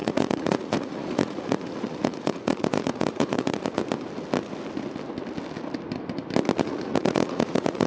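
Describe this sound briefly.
Fireworks display.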